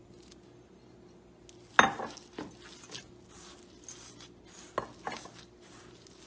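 Hands mixing mashed sweet potato into flour in a stainless steel bowl: soft rubbing and squishing with a few knocks against the bowl. The loudest sound is a single sharp knock a little under two seconds in, with two more near the end.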